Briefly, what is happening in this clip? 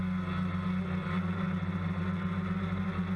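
Multicopter's electric motors and propellers buzzing steadily, picked up by a camera mounted on the craft as it climbs.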